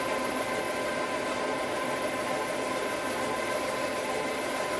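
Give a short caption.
Dry offset cup printing machine running steadily.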